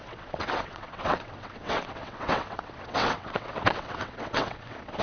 Sound effects > Human sounds and actions
Footsteps - PebbleBeach - Tottori Japan - Binaural
Me walking on an pebble beach in Tottori, Japan.
beach, field-recording, binaural, walk, japan